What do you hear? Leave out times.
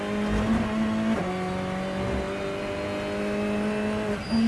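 Ferrari 488 race car's twin-turbo V8 heard from inside the cockpit, pulling hard through the gears.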